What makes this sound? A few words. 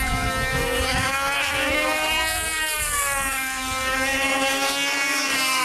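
model airplane engine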